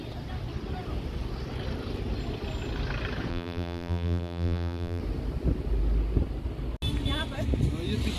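Road and traffic noise heard from a moving vehicle, a steady low rumble with wind on the microphone, swelling louder about six seconds in. Near the end the sound cuts out for an instant and a voice comes in.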